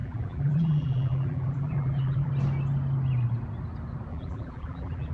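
Low steady hum that steps up and back down in pitch about half a second in and stops about three and a half seconds in, with a few faint bird chirps over a soft outdoor background.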